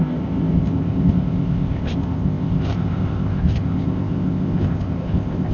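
Caterpillar 336 hydraulic excavator's diesel engine running steadily under load as the bucket digs, heard from inside the cab, with a few light knocks about one and a half, two and a half and three and a half seconds in.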